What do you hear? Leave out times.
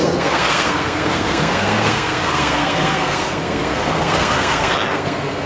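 A car engine revving hard, its pitch rising and falling, while a tyre spins on dirt and grass with a rushing hiss that swells and fades.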